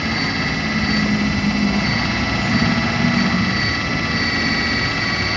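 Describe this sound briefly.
Radio-controlled model excavator running as it moves its boom and arm.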